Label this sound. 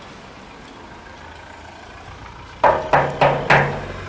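metal gate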